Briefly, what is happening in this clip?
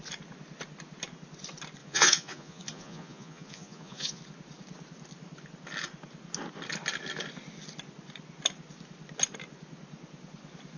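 Scattered clicks and metal knocks from an aluminium engine bearing girdle and its bolts being handled and set against a Honda B18C engine block.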